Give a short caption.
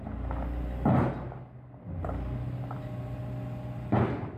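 Liebherr tracked excavator's diesel engine running steadily under hydraulic load.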